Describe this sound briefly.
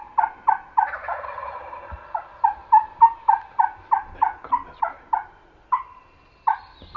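Wild turkeys.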